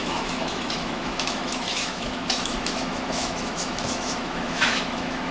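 A Doberman puppy moving about at play, making scattered light clicks and scuffles, with a sharper scuffle about four and a half seconds in, over a steady low hum.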